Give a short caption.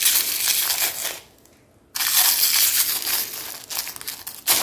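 Clear plastic wrappers crinkling and tearing in repeated bursts with short pauses, pulled by hand off umbrella-shaped chocolate bars.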